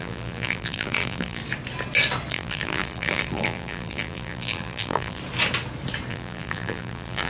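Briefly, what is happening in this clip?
Toy poodle eating dry kibble from a plastic slow-feeder bowl: irregular small crunches and clicks of the pellets being chewed and nosed around the bowl.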